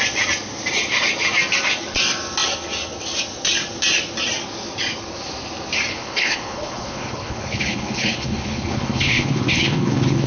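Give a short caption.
Metal spatula clanking and scraping against a large wok as noodles are stir-fried and tossed over a high flame, in quick irregular strikes over a steady sizzling hiss.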